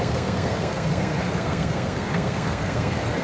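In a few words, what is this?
stream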